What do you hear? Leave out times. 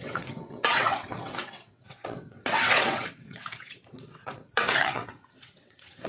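A metal spatula stirring chunks of kikil and bitter melon through coconut milk in a metal wok.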